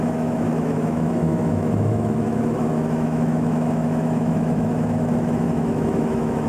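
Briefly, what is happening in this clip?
Motor-generator set of a Škoda 14Tr trolleybus running, a steady humming drone with several held tones.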